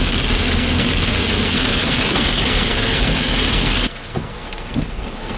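Heavy rain on a car's roof and windscreen heard from inside the cabin while driving, over a low steady engine and road hum. About four seconds in it drops suddenly to a quieter rain patter with a few faint knocks.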